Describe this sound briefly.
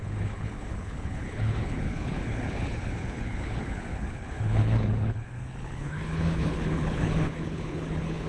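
Airflow rushing over a wing-mounted camera's microphone, with the steady whine of the Parkzone Radian glider's electric motor and propeller.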